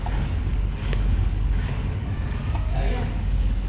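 A steady low rumble with a few faint light clicks and rustles as cables are handled inside an open desktop computer case.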